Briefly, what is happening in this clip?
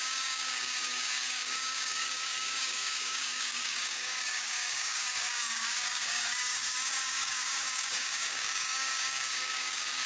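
High-speed die grinder spinning a thin burr against the aluminum exhaust valve guide boss of a cylinder head, shaping the guide into a bullet nose.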